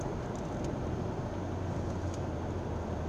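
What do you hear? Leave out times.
Car running at moderate road speed, heard from inside the cabin: a steady mix of engine hum and tyre and road noise as the car slows for a corner.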